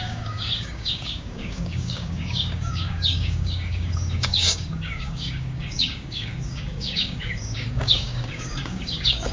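Small birds chirping repeatedly in the background: short high chirps every half second to a second, over a low steady rumble. A single sharp click sounds near the middle.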